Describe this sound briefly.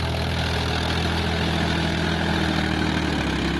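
Powertrac Euro 50 tractor's diesel engine running steadily under load while it drives a rotavator through wet paddy-field mud.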